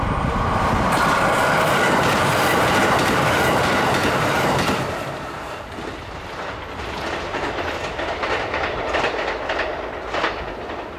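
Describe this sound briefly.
KiHa 189 series diesel limited express passing at speed.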